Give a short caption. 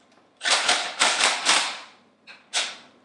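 Cordless impact driver hammering as it runs down the bolts on a diaphragm pump's head.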